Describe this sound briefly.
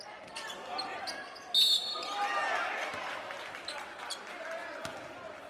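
Live basketball game sound in an echoing gym: a basketball bouncing on the hardwood court, with players and onlookers shouting and calling out throughout.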